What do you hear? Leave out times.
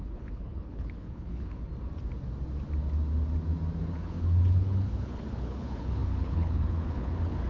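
Road traffic noise.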